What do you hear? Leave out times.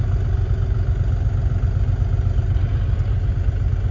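A John Deere utility tractor's diesel engine running steadily while its front loader handles round hay bales.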